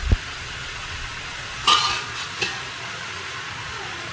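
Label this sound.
stir-frying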